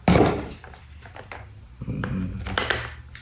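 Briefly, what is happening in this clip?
Handling noise from unboxing an airgun and its parts: light rustling with a few sharp knocks and clicks.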